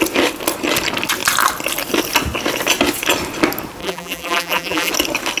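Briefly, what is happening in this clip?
Close-miked crunching and chewing of a crispy fried Popeyes spicy chicken tender: crackly crunches as the breading is bitten and chewed, with louder bursts of crunching now and then.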